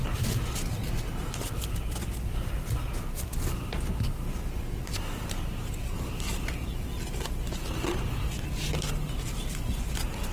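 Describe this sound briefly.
Glossy trading cards handled and flipped through by hand: irregular light clicks and slides of cards against each other, a few sharper snaps among them.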